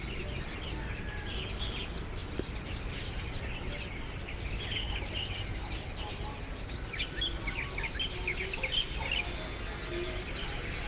雲林縣水林鄉蕃薯村 - Environmental sounds
small Town, Broadcast Sound, Birds singing, Pumping motor sound, The sound of firecrackers, Binaural recordings, Zoom H4n+ Soundman OKM II
Shuilin Township, 雲151鄉道, 1 February 2014